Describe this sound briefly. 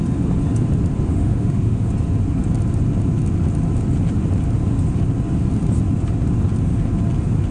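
Steady cabin noise at a window seat over the wing of an Airbus A319 in flight: a deep, even rumble of the engines and rushing air, with a few faint steady hums above it.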